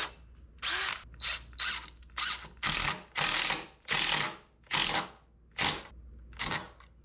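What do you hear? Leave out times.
Cordless impact driver run in short bursts, driving screws to fasten a brass hose bib's flange into wooden blocking.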